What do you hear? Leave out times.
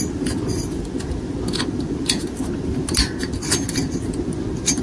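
Sharp plastic clicks and handling noise from a CPU cooler's push-pin mounting latches as their plungers are pulled back by hand.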